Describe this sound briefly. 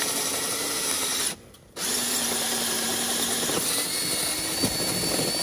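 Power drill boring a small pilot hole through an exterior house wall, its motor pitch dipping and recovering as the bit bites.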